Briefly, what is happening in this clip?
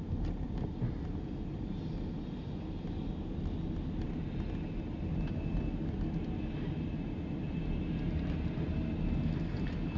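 Steady low road and engine rumble heard from inside a slowly moving car.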